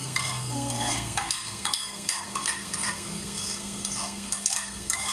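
Food frying in a wok while a wooden spatula stirs and scrapes it in quick, irregular strokes, over a steady low hum.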